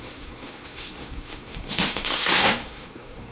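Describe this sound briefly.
A taped cardboard shipping box and its plastic wrapping being handled and torn open by hand: scattered rustles and crinkles.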